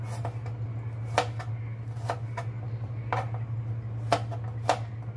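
Kitchen knife slicing garlic cloves on a plastic cutting board: about eight sharp knife taps against the board at uneven intervals, over a steady low hum.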